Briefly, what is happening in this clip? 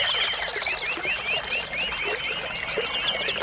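A chorus of chirping birds over a steady trickle of running water.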